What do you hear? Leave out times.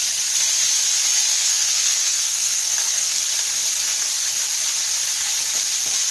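Chopped, freshly washed fenugreek leaves sizzling in hot oil in a kadai, a steady hiss as the water on the leaves fries off.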